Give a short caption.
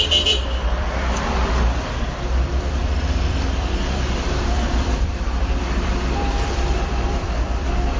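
Town street traffic: cars running and passing over a steady low rumble.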